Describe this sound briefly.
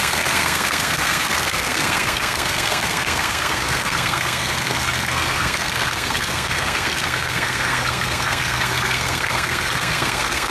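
Shallow creek running over rocks and stones, a steady wash of flowing water.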